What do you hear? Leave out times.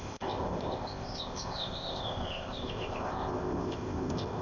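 Songbird singing.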